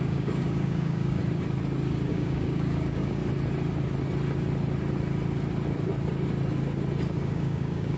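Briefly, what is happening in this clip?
Small narrow-gauge scenic train running along its track, heard from inside the car: a loud, steady drone of motor and wheels on rail.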